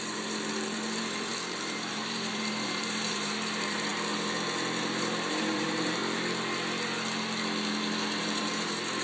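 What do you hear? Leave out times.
Hoover U4082 upright vacuum cleaner running steadily as it is pushed back and forth over carpet, a motor hum and whine that shifts slightly in pitch as the load changes.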